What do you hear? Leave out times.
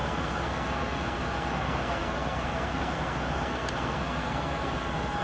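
Fire engine's engine running steadily with a constant low rumble.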